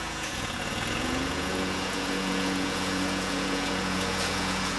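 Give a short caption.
Riding lawn mower engine running steadily while mowing.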